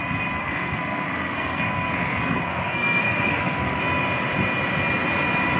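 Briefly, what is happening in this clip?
Diesel engines of heavy road-construction machinery running steadily.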